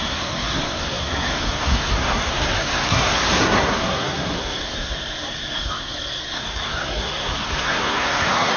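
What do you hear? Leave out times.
Steady wash of small waves breaking on the shore, with wind on the microphone and faint children's voices.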